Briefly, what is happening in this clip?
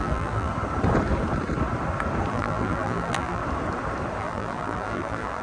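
Wind noise on the microphone while riding a Cyrusher XF800 fat-tyre e-bike, with a faint steady whine underneath.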